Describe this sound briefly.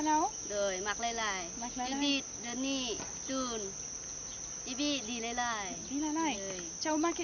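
Insects droning steadily at one high pitch, with a woman talking over it.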